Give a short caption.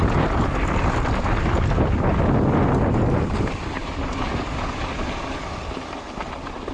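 Downhill mountain bike riding fast over a dirt and gravel trail: tyre rumble and rattling of the bike mixed with wind rushing over the camera's microphone.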